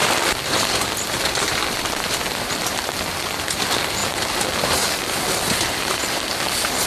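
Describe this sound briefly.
Rain pattering steadily with many small crackling drops.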